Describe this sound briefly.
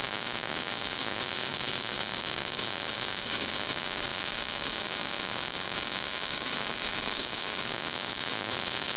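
A steady, even hiss with a faint hum beneath it, strongest in the high range, with no breaks or changes.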